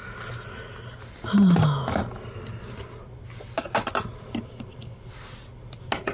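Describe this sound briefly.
Small plastic toy pieces being handled and set into a hard plastic storage case: light, irregular clicks and taps.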